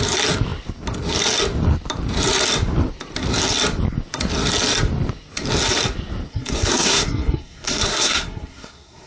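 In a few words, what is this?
metal file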